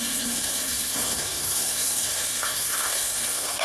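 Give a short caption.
Potatoes and peas sizzling steadily as they fry in oil in an open pressure cooker, with a few light knocks.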